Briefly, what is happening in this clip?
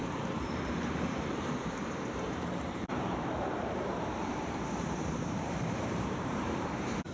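Several motorcycle engines running in a column, with voices of people around them. The sound changes abruptly several times.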